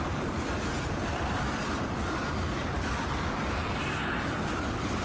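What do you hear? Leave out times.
Tank cars of a freight oil train rolling past: a steady rumble and rush of steel wheels on the rails, with a few faint clicks.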